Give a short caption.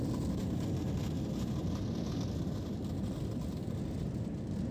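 Airliner cabin noise during the landing rollout: a loud, steady low rumble of the engines and wheels on the runway as the plane slows.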